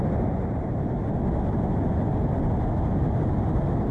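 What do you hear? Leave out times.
Mountain stream and waterfalls rushing over rocks: a loud, steady roar of water with no break.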